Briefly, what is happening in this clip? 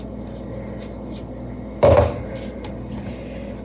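Cloth towel wiping up a spill: scratchy rubbing in bursts.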